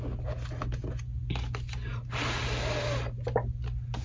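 A paper bill and card being slid into a clear plastic binder pocket, a rustle of about a second past the middle with lighter paper-handling sounds around it. A low steady hum sits underneath.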